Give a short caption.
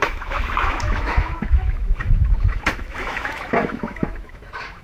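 Water splashing and sloshing in a concrete tank as custard apples are washed by hand, with scattered sharp knocks and clatters.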